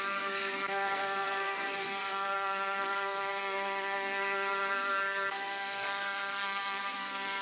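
CNC flatbed cutter's pneumatic oscillating knife cutting carpet: a steady mechanical buzz with a stack of even tones over a hiss. The buzz shifts slightly in pitch about five seconds in.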